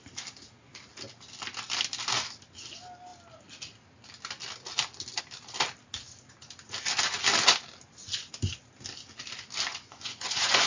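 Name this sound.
plastic bag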